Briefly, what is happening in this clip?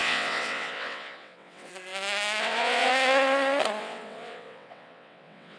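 Race cars, prototypes and GT cars, passing one after another at racing speed: about seven pass-bys, each engine note swelling and fading. Within each pass the engine pitch climbs as the car accelerates.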